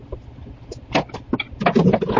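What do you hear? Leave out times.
Irregular metal clinks and knocks of hand tools against the Super Beetle's steering and suspension parts as the tie rod assembly is refitted.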